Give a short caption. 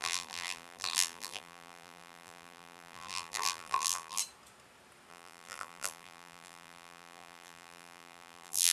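Crepe batter hitting hot oil in a miniature cast-iron skillet.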